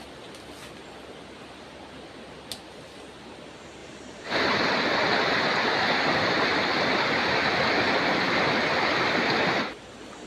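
Flowing stream water: a loud, steady rush that starts suddenly about four seconds in and cuts off suddenly near the end. Before it there is a quieter, steady outdoor hiss with a single sharp click.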